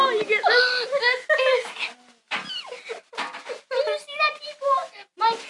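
Children's voices, high-pitched and sliding up and down in pitch, in short bursts of talk with brief gaps.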